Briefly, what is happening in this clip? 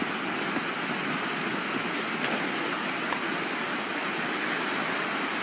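Steady rushing and churning of water as the swamp surges and spreads.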